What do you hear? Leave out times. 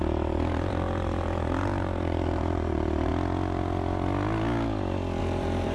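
Sport ATV engine revving up and down as the quad is ridden, its pitch rising and falling repeatedly.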